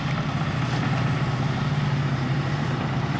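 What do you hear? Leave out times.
Diesel engines of heavy Caterpillar earthmoving machines, a crawler bulldozer push-loading a wheel tractor-scraper and a motor grader, running at work.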